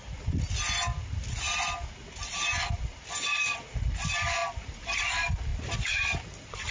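A goat being milked by hand: milk squirts into a container in short hissing strokes, about one a second.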